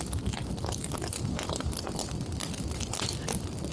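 Wood fire crackling, with faint irregular snaps and pops and one louder pop a little after three seconds in.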